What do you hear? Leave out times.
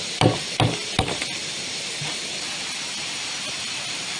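Steady high-pitched chorus of rainforest insects, jumping in level at several points.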